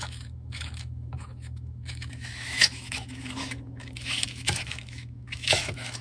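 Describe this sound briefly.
Chef's knife cutting water dropwort, garlic chives and napa cabbage on a wooden cutting board: irregular crisp cuts and knocks of the blade on the board, with some scraping. A steady low hum runs underneath.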